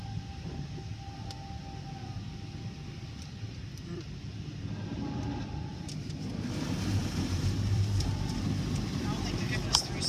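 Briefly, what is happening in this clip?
Automatic car wash heard from inside the car: brushes and water spray working over the soaped windshield and body, a steady low rumble and swish.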